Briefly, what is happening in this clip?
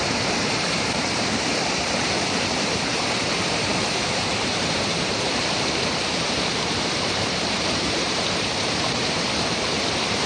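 Mountain stream water rushing over rocks: a steady, unbroken hiss of white water with no pauses or changes in level.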